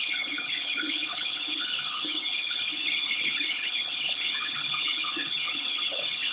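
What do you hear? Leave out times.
Sawmill band saw cutting lengthwise through a large log, its blade giving a steady, high-pitched metallic ringing whine.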